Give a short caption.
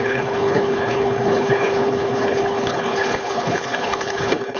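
Motor-driven grinder crushing walnut kernels into meal for walnut oil.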